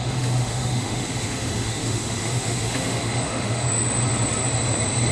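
An Edinburgh Trams CAF Urbos 3 tram passing close at low speed: a steady low hum with a faint, steady high-pitched whine above it.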